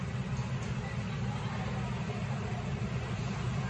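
Several go-kart engines idling together, a steady low rumble, as the karts wait in the pit lane before setting off.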